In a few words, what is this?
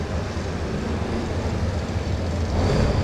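motorcycle engine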